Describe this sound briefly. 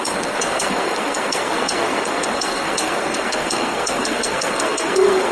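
Crackling fire: a steady hiss with irregular sharp pops.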